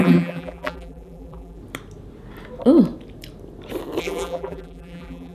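Close-miked mukbang eating sounds: a woman eating fufu and egusi soup with her fingers, with wet mouth smacks and chewing. Two short hums with falling pitch come just after the start and about two and a half seconds in, and a longer wet stretch of chewing follows at about four seconds.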